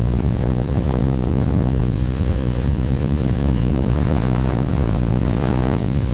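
Air shower jets blowing a steady, loud rush of air over a person in the cubicle, stripping dust from their clothing.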